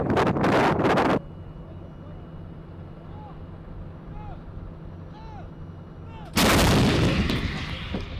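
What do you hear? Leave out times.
M109 Paladin 155 mm self-propelled howitzers firing. A very loud opening blast ends abruptly.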